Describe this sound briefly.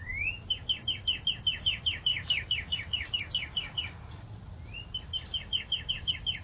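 Male northern cardinal singing four loud phrases, each opening with a rising slurred whistle or two and running into a fast series of repeated notes.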